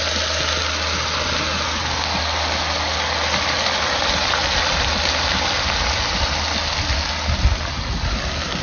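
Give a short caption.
Seasoned pork ribs frying in hot oil in a pot over a charcoal fire.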